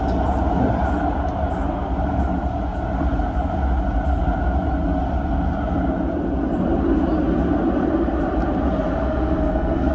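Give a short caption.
Tram running along its rails.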